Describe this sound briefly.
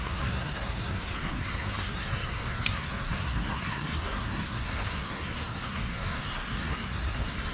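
Rain falling steadily, an even hiss with scattered faint drip ticks over a low rumble. A thin, steady high-pitched tone runs underneath.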